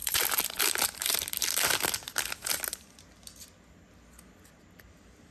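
A trading-card booster pack's wrapper being torn open and crinkled by hand: a dense run of rips and crackles lasting about three seconds.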